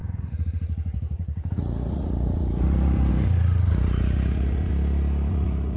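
Small motorcycle and scooter engines riding past on a road: a low, pulsing engine note grows louder and is loudest about three to four seconds in, as a scooter passes close, then eases off a little.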